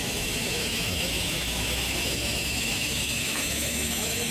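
Steady hiss of background noise, without distinct events.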